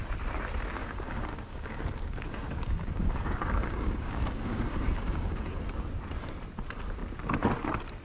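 Mountain bike riding up a short climb on a dirt trail: tyres rolling over gravel and roots with many small clicks and rattles over a steady low rumble, and a louder rush about seven and a half seconds in.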